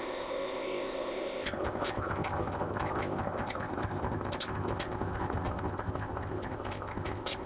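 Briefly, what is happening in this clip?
Tractors and farm implements running in field work, in several short clips one after another, so the engine sound changes suddenly a few times.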